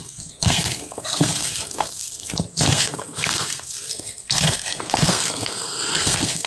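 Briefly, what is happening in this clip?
A hand squishing and mixing chopped raw pork with sliced onions and seasoning in a steel bowl: irregular wet squelches and crunchy clicks as the pieces are squeezed and knock against the metal.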